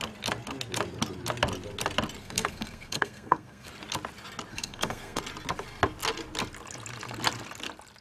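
Grated coconut in a net bag being squeezed under a hydraulic bottle-jack press, coconut milk trickling and dripping out with many irregular sharp clicks. It fades out near the end.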